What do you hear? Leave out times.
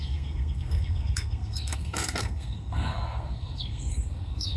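Scattered knocks and clicks from a plastic milk jug and potting soil being handled.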